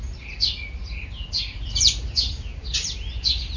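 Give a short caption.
Small songbirds chirping.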